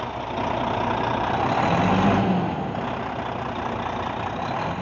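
Volvo FMX 400 truck's 13-litre straight-six diesel engine idling, heard from beneath the truck, getting briefly louder about two seconds in.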